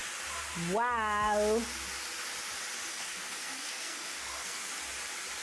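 Spiced, oiled chicken breast strips sizzling steadily as they sear on a very hot grill pan over a medium-high flame.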